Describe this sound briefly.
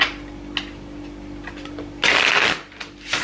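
A deck of cards being shuffled by hand: scattered taps and clicks of cards knocking together.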